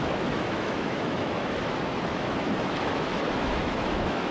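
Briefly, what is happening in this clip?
Whitewater rapids rushing steadily around a kayak.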